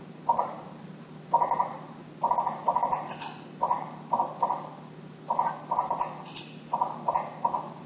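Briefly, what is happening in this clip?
Computer mouse buttons clicking, faint and sharp, singly and in quick runs of two to four, many times over.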